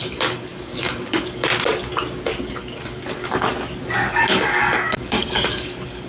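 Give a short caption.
Raw white Dinurado rice crunching between the teeth.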